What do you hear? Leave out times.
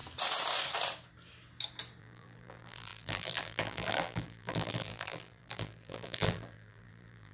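Dillon RL550B progressive reloading press being cycled by hand while loading .223: irregular metallic clanks and clicks from the handle stroke and the press, with brass cartridge cases clinking. There are a couple of short pauses.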